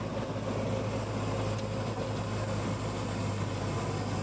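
Eicher 551 tractor's diesel engine running steadily under heavy load as it pulls a rotavator with the hydraulic lever fully down, the tiller digging into dry soil.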